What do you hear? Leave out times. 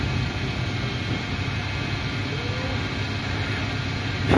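Car engine running with a steady low rumble.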